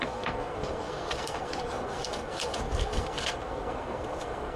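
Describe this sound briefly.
Neocolor II water-soluble wax crayons being scribbled onto paper: scratchy strokes with scattered small clicks and taps, over a steady background hiss.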